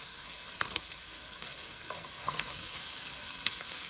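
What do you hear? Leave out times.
Shrimp, garlic and bacon sizzling in olive oil in a frying pan, stirred with a wooden spatula that gives occasional sharp taps and clicks against the pan.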